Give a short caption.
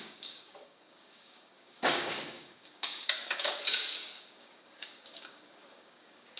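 Knocks and clatters of hairdressing tools being handled and set down on a salon trolley.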